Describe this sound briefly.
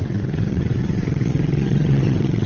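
Motorcycle engine running at low speed with a steady throb, heard close up from on board.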